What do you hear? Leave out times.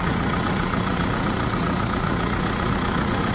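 A vehicle engine running steadily.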